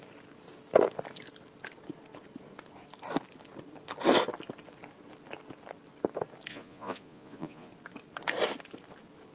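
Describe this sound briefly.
Close-miked eating of a soft, creamy layered dessert with cookie crumbs: wet chewing and mouth sounds broken by sharp clicks at irregular intervals.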